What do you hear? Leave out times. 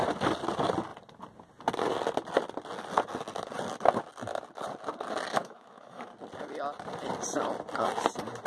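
Clear plastic packaging crackling and crinkling as it is handled close to the microphone, an irregular run of crackles broken by a few short pauses.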